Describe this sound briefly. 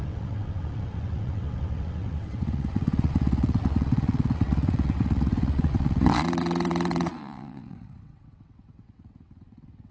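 Dirt bike engine on a sound-check stand.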